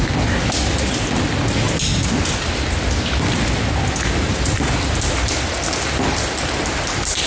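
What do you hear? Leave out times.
Rain falling, with many sharp drips and splashes of water striking hard tiled surfaces.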